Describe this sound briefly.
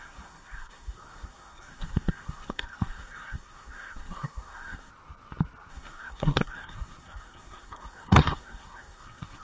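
Hurried footsteps crashing through leaf litter and brush, with sharp knocks and bumps against the body-worn camera.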